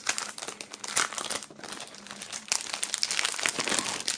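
Clear plastic shrink-wrap film crinkling as it is peeled by hand off a CD jewel case: a rapid, irregular run of small crackles, busiest in the second half.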